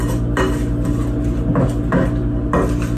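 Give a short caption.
A spoon stirring cookie dough in a glass mixing bowl, clinking and scraping against the glass in irregular strokes.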